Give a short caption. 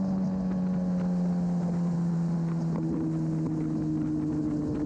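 Suzuki GSX-R1000 K8's inline-four running at motorway speed through a decatted Cobra twin exhaust, with wind rushing over the helmet mic.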